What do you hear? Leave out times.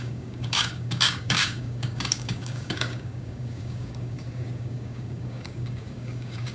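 Paper craft pieces and a tape runner handled on a tabletop.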